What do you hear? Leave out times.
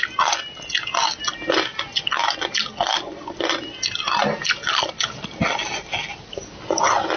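Frozen ice coated with passion fruit pulp, matcha powder and sesame seeds being bitten and chewed: a dense run of sharp cracks and crunches, one after another.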